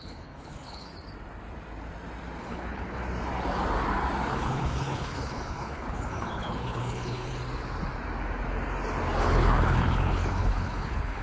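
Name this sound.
train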